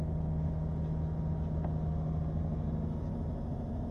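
A diesel engine of a machine on the repair site running steadily at constant speed, an even low hum.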